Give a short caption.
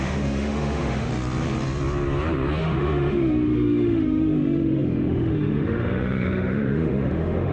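Racing vehicle's engine running hard, its pitch rising and falling again and again as it speeds up and slows.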